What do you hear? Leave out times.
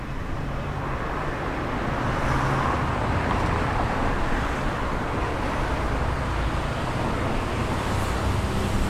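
Street traffic: car engines and tyre noise.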